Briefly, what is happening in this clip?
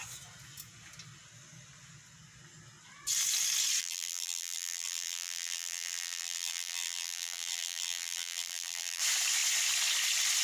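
Whole tilapia frying in hot oil in a wok.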